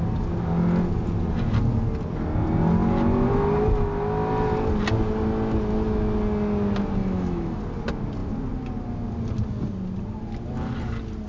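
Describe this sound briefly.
Seat Leon Cupra's turbocharged 2.0-litre four-cylinder engine heard from inside the cabin, revving hard up through the gears, its pitch climbing and dropping again and again.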